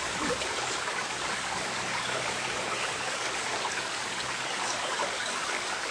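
Shallow forest stream flowing over stones: a faint, steady rush and trickle of water.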